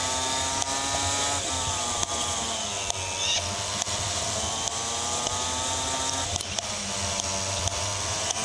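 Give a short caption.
Go-kart engine heard from on board the kart, its pitch falling and rising as the throttle is lifted for corners and opened again on exits.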